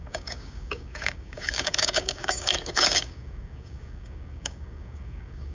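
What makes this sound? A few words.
keys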